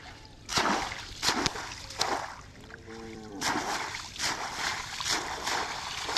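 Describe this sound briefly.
Shallow water sloshing and splashing as someone wades through it and moves a bamboo fish trap.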